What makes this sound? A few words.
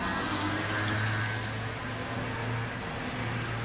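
vehicle engine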